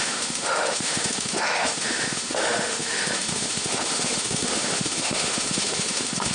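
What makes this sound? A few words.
breathing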